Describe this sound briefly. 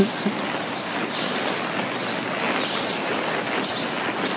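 Horse hooves on soft arena dirt.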